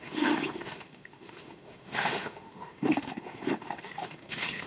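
Water splashing in several separate bursts, the sharpest about three seconds in.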